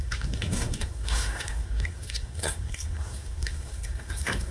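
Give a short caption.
Two young Russian Toy puppies lapping and smacking at a bowl of soft mush: a steady run of faint wet clicks, with a few brief squeaks here and there.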